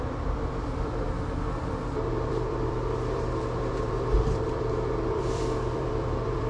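A steady mechanical hum with a couple of constant tones, like a fan or motor running, with one soft low knock about halfway through.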